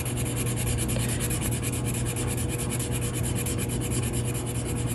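Colored pencil shading on paper: a faint, rapid, even run of scratchy strokes as a swatch is filled in.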